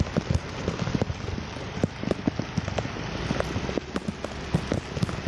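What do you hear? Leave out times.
Heavy rain, with many sharp, irregular ticks of raindrops hitting the phone camera over a steady hiss of rain and wet road.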